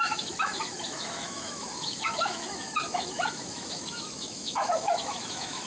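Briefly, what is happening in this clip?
Bird calls: clusters of short chirps with a few longer rising-and-falling calls, over a steady high insect drone.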